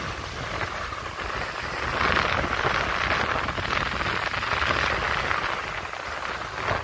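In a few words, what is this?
wind and waves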